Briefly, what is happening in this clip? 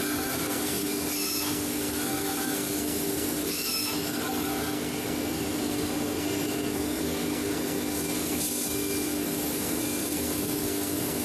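Holztek PRO-R4F four-head CNC nesting machine running: a steady mechanical hum with a low drone.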